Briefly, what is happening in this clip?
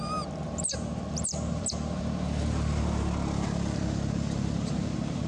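Long-tailed macaques giving high-pitched squeaks.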